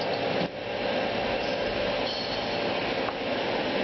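Flour-coating peanut roaster machine running: a steady, loud mechanical noise with a constant hum around 500 Hz, dipping briefly under a second in.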